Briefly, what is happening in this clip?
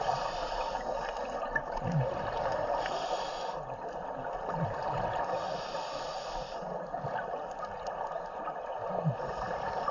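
Scuba diver's regulator breathing heard underwater.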